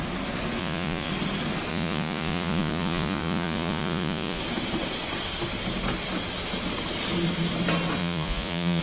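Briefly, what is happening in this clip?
Automatic double-side adhesive labeling machine running: steady mechanical noise of the conveyor and label applicators.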